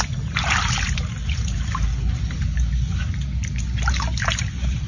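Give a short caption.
Shallow muddy water splashing and sloshing as a bamboo eel trap is handled in it.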